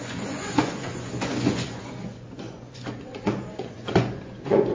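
Orange corrugated flexible PVC conduit and plastic fittings being handled and fitted to a male adapter: several short plastic clicks and knocks.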